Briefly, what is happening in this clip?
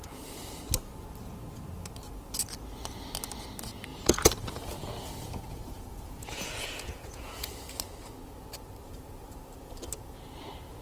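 Handling noise of a metal crimp clamp being worked onto a rubber outboard fuel hose: light rustling with a few sharp metallic clicks.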